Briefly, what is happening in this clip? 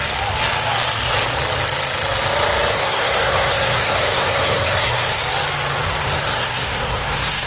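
Several demolition derby cars' engines running and revving up and down together, in a steady loud din of engine noise.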